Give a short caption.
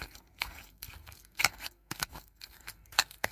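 Eggplant, onion and green chilli being mashed in a metal bowl with a hand-held utensil.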